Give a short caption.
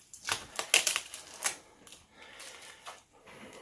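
Clicks, light rattles and rustling from hands handling plastic parts and a wire connector inside a dishwasher.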